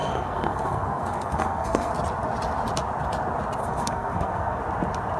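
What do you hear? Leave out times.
Horse's hoofbeats on the dirt footing of a riding arena, irregular clicks and thuds over a steady background hiss.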